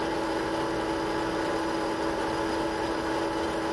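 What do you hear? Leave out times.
Metal lathe running at a steady speed, a steady hum with one strong tone, as a small boring bar cuts the bolt-nose recess into a rifle barrel's threaded tenon.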